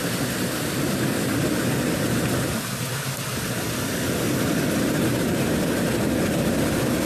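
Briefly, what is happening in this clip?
A small campfire of thin sticks burning.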